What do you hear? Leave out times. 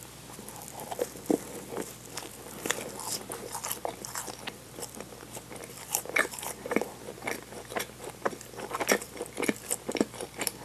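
Close-miked chewing of crusty bread: irregular crunches and small crackles of the baked crust between bites, with soft, wet mouth sounds.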